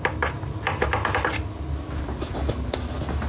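A run of light clicks and taps, most of them in a quick cluster about half a second in, from a hand working at an electricity meter and its breaker switch after a power cut.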